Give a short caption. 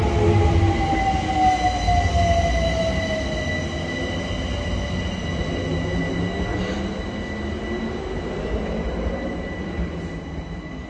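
London Overground Class 378 electric multiple unit running past.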